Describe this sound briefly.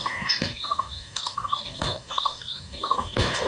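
Hen pecking at prey on the ground.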